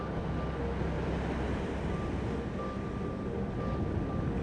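Sea surf washing and breaking against volcanic shore rocks, with wind rumbling on the microphone.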